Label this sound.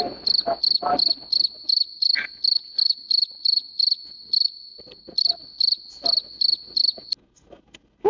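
cricket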